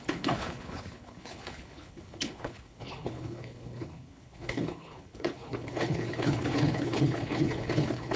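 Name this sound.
sewing machine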